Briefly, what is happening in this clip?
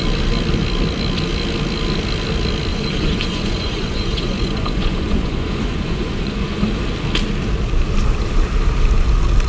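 Wind rumbling and buffeting on the microphone of a camera riding on a moving bicycle, rising and falling in gusts, with a few sharp clicks.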